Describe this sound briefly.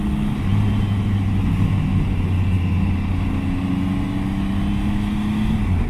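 Triumph Tiger 800 XCA's three-cylinder engine pulling on the road, heard from on the bike with wind rush on the microphone. The engine note climbs gradually and steps up several times.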